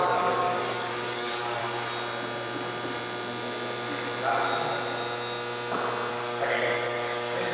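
A steady electrical mains hum, with faint distant voices now and then.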